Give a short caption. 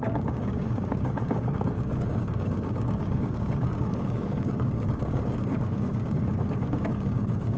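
Steady low rumble on a small open boat while a gill net is hauled aboard by hand.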